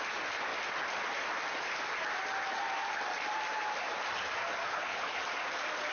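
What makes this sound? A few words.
applause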